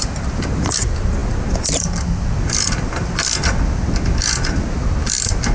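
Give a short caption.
Socket ratchet wrench clicking in quick runs as its handle is swung back and forth, driving a bolt into the surrey bike's frame.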